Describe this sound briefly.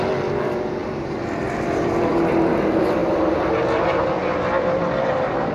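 Several stock car engines racing around a short paved oval. The sound swells and fades again and again as the pack passes, with engine pitch rising and falling.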